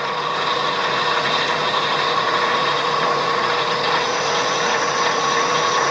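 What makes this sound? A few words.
metal lathe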